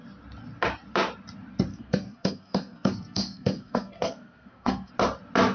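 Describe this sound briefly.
Cardamom pods being pounded with a stone pestle on a wooden chopping board.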